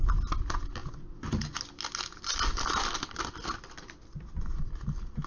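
Hands handling trading cards and plastic card sleeves: a run of rustling and light clicks, louder for a moment about two to three seconds in.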